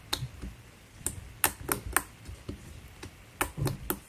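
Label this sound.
slime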